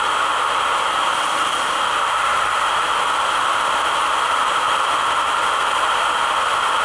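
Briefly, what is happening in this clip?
Steady, even rushing hiss of air streaming past a model plane's onboard camera in flight, unchanging throughout.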